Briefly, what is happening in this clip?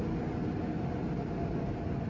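Seoul Subway Line 4 electric train pulling into the station.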